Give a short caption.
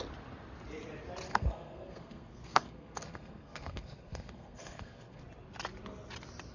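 Handling noise from a phone camera carried by someone walking: scattered low thumps and light clicks.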